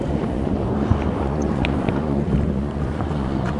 Zabrušany, Česká republika - odkaliště elektrárny Ledvice
voda s popílkem teče z dlouhých potrubí a odtéka do jezera